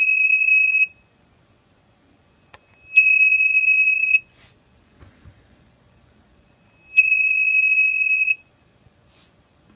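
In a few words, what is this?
buzzer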